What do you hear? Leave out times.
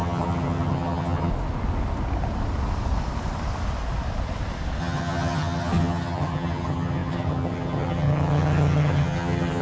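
City street traffic.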